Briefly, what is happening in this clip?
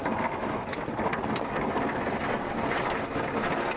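Snowplow blade on a Chevrolet Silverado pickup scraping the frozen ground and pushing hard-packed snow, over the truck's engine.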